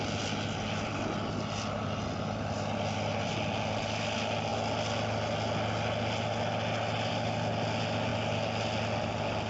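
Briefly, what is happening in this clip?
Diesel engine of a slash grinder running steadily under load while grinding brush and slash, a constant low drone.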